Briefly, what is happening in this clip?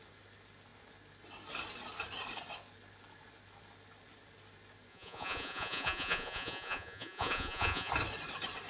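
A wire whisk scraping and clinking around a stainless steel saucepan, stirring flour into hot butter and oil as it toasts into a roux. It goes in several stretches broken by short pauses.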